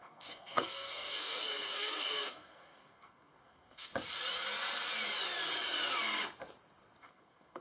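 Makita 18V cordless drill-driver driving wood screws into pine boards: two bursts of about two seconds each, about a second and a half apart, one screw driven home in each.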